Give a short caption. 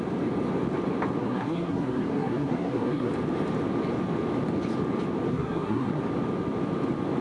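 Steady cabin noise of an Airbus A320-200 climbing after takeoff: a dense, even rush of engine and airflow with a couple of thin steady high tones over it.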